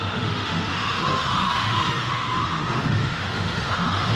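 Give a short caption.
Electric slot cars lapping a wooden track at constant throttle, their small motors whining.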